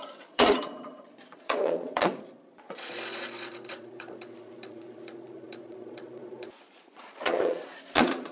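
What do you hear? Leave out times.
Countertop air fryer oven being loaded and unloaded: knocks and clunks of a metal cake pan on the rack and the oven door.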